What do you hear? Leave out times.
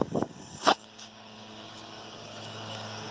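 Air from the running 1930s GE 10-inch oscillating fan buffets the microphone.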